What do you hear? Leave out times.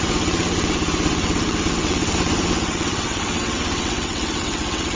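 Band sawmill running steadily, its engine-driven blade sawing a pine log into boards.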